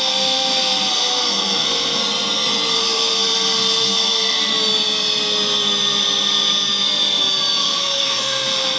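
Silverson high-shear mixer's electric motor and homogenizing head running in water with a steady whine, its pitch slowly falling as the speed is turned down towards quarter speed.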